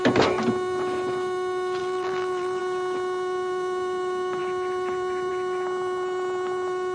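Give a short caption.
A steady pitched tone, held unchanging throughout.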